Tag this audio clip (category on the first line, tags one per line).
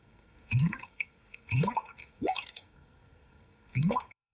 Sound effects > Objects / House appliances
alcohol
bar
bartender
beverage
bottle
carafe
cocktail
drink
flask
full
liquid
mixing
porto
shake
shaking
spirit
spirits
spirituous
stir
water
wine